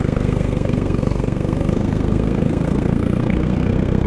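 Go-kart engine running steadily under throttle during a race lap.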